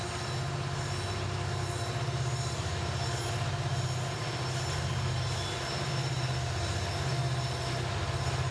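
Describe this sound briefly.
Loaded coal train rolling past.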